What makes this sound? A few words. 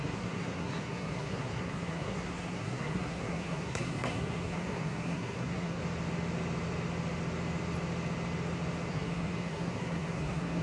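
impact driver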